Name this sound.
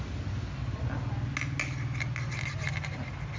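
screwdriver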